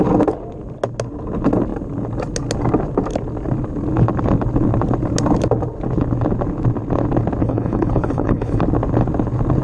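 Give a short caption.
Mountain bike descending a dirt trail: a steady rumble of tyres and wind on the microphone.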